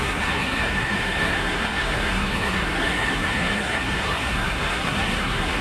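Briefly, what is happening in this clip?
Steady, loud machinery noise of a ship's engine room: a continuous rushing roar with a steady high whine over it.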